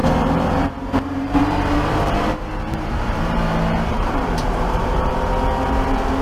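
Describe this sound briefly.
BMW E30 race car's straight-six engine at full throttle, heard from inside the stripped cabin.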